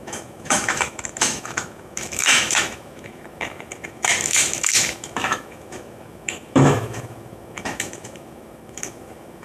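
Dungeness crab leg shells cracking and crunching at close range in several bursts of crackles, with one heavier knock about six and a half seconds in and a few lighter ticks after it.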